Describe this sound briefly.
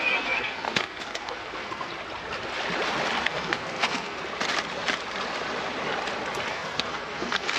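Sea waves washing over a rocky, pebbly shore: a steady rush of surf and sloshing water.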